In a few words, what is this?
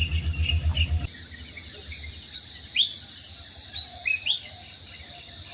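rooster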